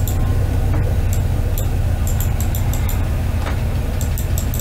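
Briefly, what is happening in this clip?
Typing on a computer keyboard: several short runs of rapid, faint key clicks.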